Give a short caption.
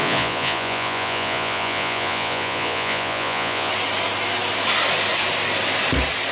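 Canister vacuum cleaner running steadily with a low hum.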